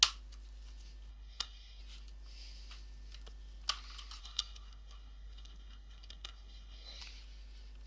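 Thin metal picks clicking and scraping against a laptop's plastic keyboard as they pry at its retaining clips, which are gummed up and won't slide back. A few sharp clicks, the loudest just after the start, with soft scraping between them.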